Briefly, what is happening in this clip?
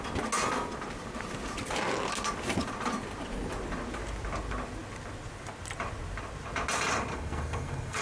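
Irregular light clicks, taps and knocks, scattered and sometimes in quick clusters: kittens moving about inside a wire pet pen, their paws and bodies knocking against the wire panels and the things on its floor.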